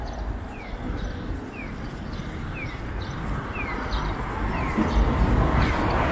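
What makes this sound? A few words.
traffic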